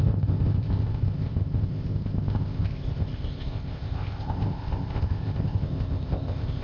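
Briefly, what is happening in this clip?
A horse team pulling a racing wagon, with hooves clip-clopping over a steady low rumble and rattle from the wagon. It is heard close up from a microphone mounted on the wagon.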